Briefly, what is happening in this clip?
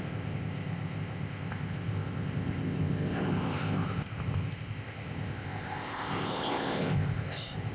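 Steady low engine and road hum heard from inside a car driving slowly.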